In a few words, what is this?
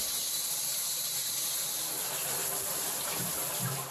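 running water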